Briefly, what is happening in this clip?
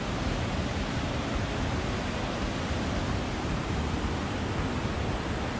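Steady rushing noise of the churning wake behind the stern of the cruise ship Oasis of the Seas.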